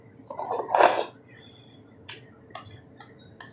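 Eating instant chow mein noodles close to the microphone: a short burst then a louder slurp of noodles about half a second in, followed by chewing with a scatter of small sharp clicks.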